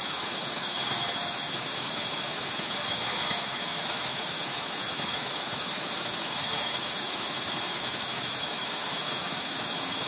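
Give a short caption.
Large vertical band saw running steadily and ripping along an old reclaimed wooden beam, an even, unbroken noise with a strong hiss high up.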